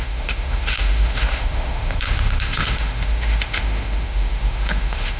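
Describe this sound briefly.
Scattered small plastic clicks and knocks from a motorcycle's handlebar switch housing and its wiring plug being handled and pressed together.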